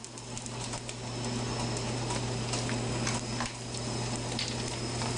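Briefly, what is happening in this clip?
Scattered light clicks and taps of a Tajín seasoning bottle being uncapped and shaken over a bowl of diced rutabaga, over a steady low hum.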